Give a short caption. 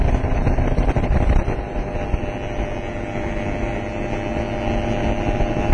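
Motor scooter engine running at road speed, heard from on the scooter, with wind and road noise.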